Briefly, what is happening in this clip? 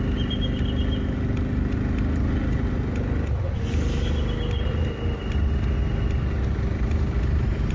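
Motorbike engine running at low speed in slow, dense road traffic, with the noise of surrounding cars and motorbikes.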